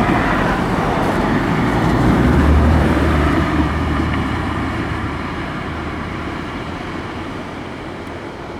大竹村, Dawu Township - Traffic and waves sound
Sound of the waves, Traffic sound
Zoom H2n MS +XY